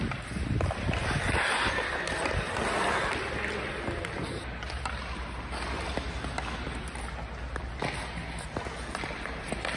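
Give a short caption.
Ice-hockey sticks clacking against a puck and the ice, with skate blades scraping on the ice. Scattered sharp clacks sit over a steady low hum.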